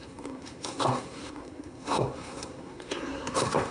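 Chef's knife chopping onion on a plastic cutting board: four sharp knocks of the blade on the board, spaced about a second apart, the last two close together.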